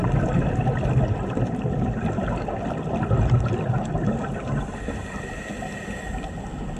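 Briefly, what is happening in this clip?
Underwater scuba-diving sound: a diver breathing through a regulator, with several long hissing breaths and a steady gurgling rumble of exhaled bubbles, muffled through the camera's housing.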